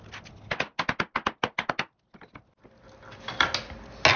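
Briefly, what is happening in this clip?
Wooden knocks, taps and rubbing as pieces of wood are handled.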